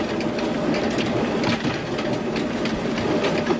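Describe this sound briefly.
Train running along the line, heard on board from the front: a steady drone under a constant rapid rattle and clatter of the wheels over the track.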